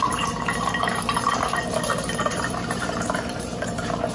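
Liquid poured from a bottle into a glass of ice cubes: a continuous splashing trickle with many small ticks, and one sharp click just after the start.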